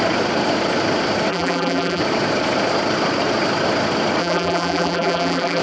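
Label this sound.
engine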